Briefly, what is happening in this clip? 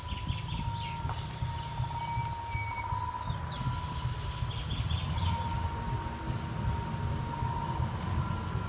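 Woodland ambience: scattered short bird chirps over a steady low rumble, with a faint steady mid-pitched tone running underneath.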